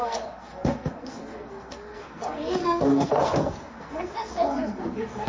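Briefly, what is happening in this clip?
Children squealing and shrieking in rough play.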